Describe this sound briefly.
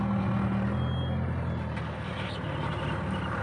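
Heavy diesel engines running steadily. They are those of a JCB 3DX backhoe loader and a stone-laden Ashok Leyland truck working to get the truck out of soft, muddy ground.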